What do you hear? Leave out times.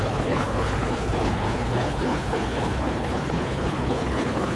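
Boat under way: a steady low engine hum under the rush of water and wind buffeting the microphone.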